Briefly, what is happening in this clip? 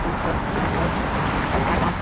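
Steady road traffic passing on the bridge lanes alongside, mixed with wind buffeting the camera's microphone.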